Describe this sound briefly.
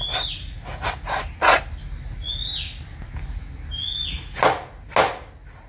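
Large knife chopping a young jackfruit.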